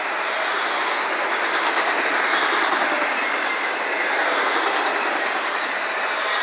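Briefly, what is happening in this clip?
Autorack freight cars rolling past on steel rails: a steady, loud rush of wheel-on-rail noise that swells and eases slightly as the cars go by.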